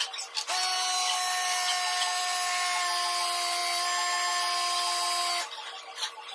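A small machine runs at a steady whine with a hiss for about five seconds, starting about half a second in and cutting off suddenly.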